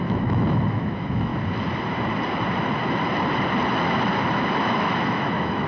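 A reinforced-concrete high-rise hotel collapsing in a controlled explosive demolition: two sharp cracks right at the start, then a steady, deep rumbling roar as the building comes down.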